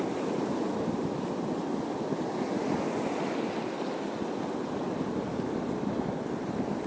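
Sea surf washing steadily against a rocky shore.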